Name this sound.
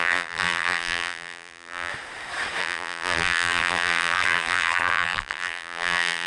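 handling noise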